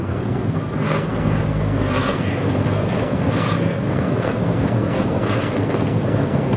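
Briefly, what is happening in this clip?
Motor vehicle engines running and being revved, the pitch rising and falling several times, over a background of voices.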